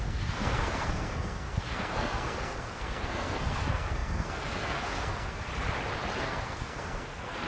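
Small waves lapping on a sandy beach, the water washing in and ebbing every second or two. Wind rumbles on the microphone near the start.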